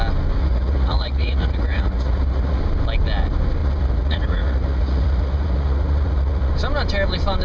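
Steady low rumble of road and engine noise inside the cabin of a car driving at speed.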